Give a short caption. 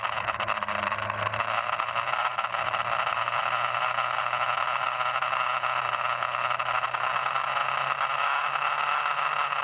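Motorcycle engine running at speed, heard from on board the bike under heavy wind noise on the camera microphone. The engine note dips and rises again a couple of times as the throttle is eased and reopened through the corners.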